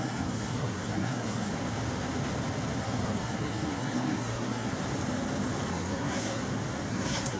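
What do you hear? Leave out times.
Metro subway train running, heard from inside the car as a steady noise strongest in the low range, with a few faint clicks scattered through it.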